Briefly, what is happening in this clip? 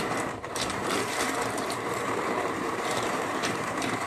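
Electric hand blender running in a steel pot of boiled lemons and water, its blade chopping the softened lemon pieces into pulp with many small knocks.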